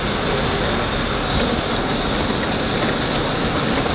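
Steady hiss of a Jeep SUV pulling slowly away on wet asphalt, its tyres on the wet surface, mixed with wind on the microphone.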